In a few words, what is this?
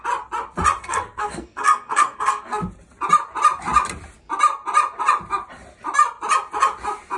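chicken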